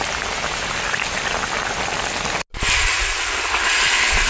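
Wok of fish in broth simmering over a wood fire, a steady hiss. It breaks off for an instant a little past halfway, then comes back louder and slowly fades.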